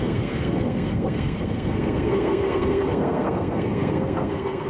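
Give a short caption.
Enoden 500-series tram running on street-level track.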